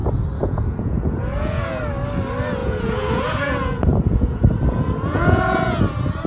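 Nighthawk 250 racing quadcopter's Baby Beast motors on a 4S battery whining in flight, their pitch rising and falling with the throttle, over heavy wind noise on the microphone. A sharp click about four seconds in.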